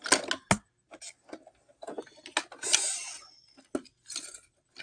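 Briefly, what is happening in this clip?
Small plastic toy garbage bins and a toy recycling truck handled by hand: a string of light plastic clacks and knocks, with a few brief scraping sounds.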